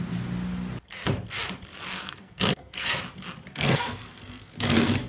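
A steady mechanical hum that stops abruptly about half a second in, then a cordless drill-driver driving screws through a wooden strip into MDF in short, separate runs.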